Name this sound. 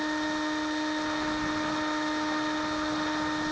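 RC plane motor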